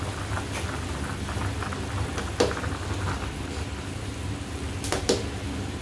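Chicken broth boiling hard in a stainless steel pot on a gas stove: a steady bubbling with a low rumble under it. A metal spoon knocks sharply against the pot about two and a half seconds in, and again twice about four and a half seconds in.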